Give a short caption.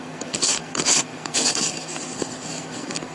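Handling noise from fingers working a lens attachment right at the phone.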